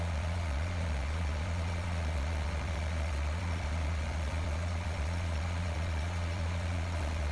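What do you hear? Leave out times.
Diesel engine of a standing passenger train idling, a constant low drone that never changes.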